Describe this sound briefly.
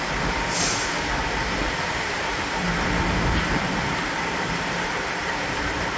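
The MV Saaremaa 1 ferry's engines and machinery running with a steady hum over a deep rumble, with a stiff wind buffeting the microphone in gusts.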